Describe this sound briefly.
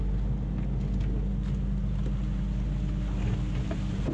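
Kubota SVL75-2 compact track loader's diesel engine running steadily under load while it pushes dirt with its bucket, with a few sharp knocks and clanks of material on the bucket.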